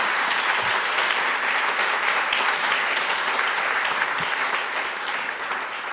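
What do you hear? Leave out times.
Conference audience applauding.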